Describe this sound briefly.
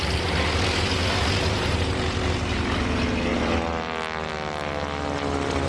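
North American SNJ Texan's nine-cylinder Pratt & Whitney R-1340 Wasp radial engine and propeller running at aerobatic power in a steady drone.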